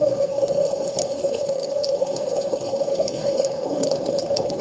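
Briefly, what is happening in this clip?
Underwater ambience recorded by a camera in a dive housing.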